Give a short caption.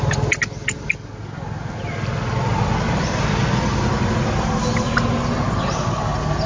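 A car engine running steadily nearby.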